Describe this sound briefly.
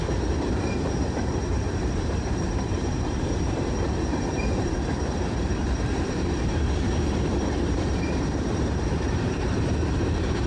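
Covered hopper cars of a long freight train rolling past close by: a steady rumble of steel wheels on rail.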